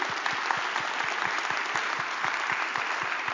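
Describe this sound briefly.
Audience applauding.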